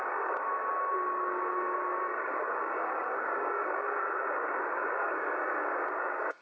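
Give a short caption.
Static hiss from a Yaesu FT-450 transceiver receiving CB channel 27 in upper sideband.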